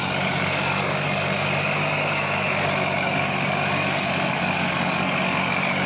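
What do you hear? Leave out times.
New Holland 3630 tractor's three-cylinder diesel engine running steadily under load, driving a single-speed rotavator through thick grass.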